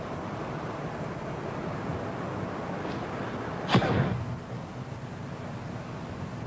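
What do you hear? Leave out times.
Steady hiss and hum of an old videotape soundtrack.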